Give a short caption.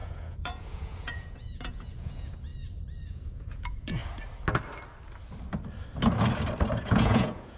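Copper pipe being cut with long-handled cutters: scattered sharp snips and metal clinks.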